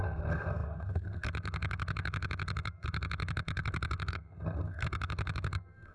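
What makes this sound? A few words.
paintball marker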